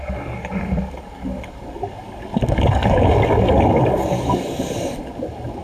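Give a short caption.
Scuba diver's regulator breathing underwater.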